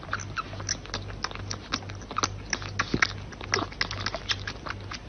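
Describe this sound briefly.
A kitten suckling milk from a feeding bottle's nipple.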